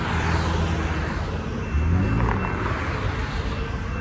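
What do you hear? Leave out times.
Road traffic passing, one car or truck after another, each going by with a swell of tyre and engine noise.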